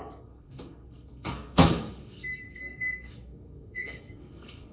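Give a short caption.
Microwave oven in use.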